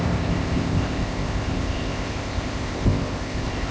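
Steady low rumble of a new MBTA Red Line subway car running through the tunnel, heard from inside the car, with a brief thump about three seconds in.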